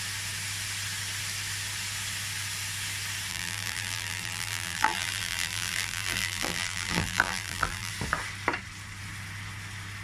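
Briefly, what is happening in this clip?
Diced chicken sizzling in a non-stick frying pan as korma sauce is poured in from a jar. The sizzle dies down as the sauce covers the meat, with scattered clicks and knocks as it is stirred in with a plastic spatula.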